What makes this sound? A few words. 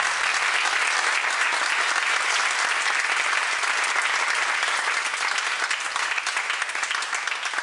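applause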